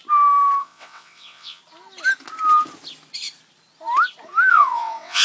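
Yellow Indian ringneck parrot whistling: several short, clear notes, some held steady and one gliding up and down, then a harsher call near the end.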